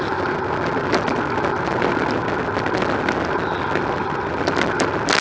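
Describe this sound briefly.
Steady road traffic noise from cars and vans on the busy multi-lane road beside the cycle lane.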